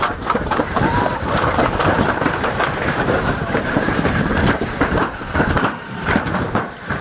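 Toboggan sled rolling and rattling down a metal chute: a dense clatter of many clicks and knocks that thins out to scattered clicks about five and a half seconds in.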